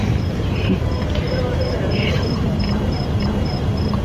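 A cricket chirping steadily, one short high chirp about three times a second, over faint background voices; a light tap sounds about a second in.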